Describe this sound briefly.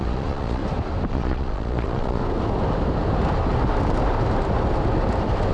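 Mazda BT-50 4WD driving on dirt road: steady engine rumble and tyre and road noise.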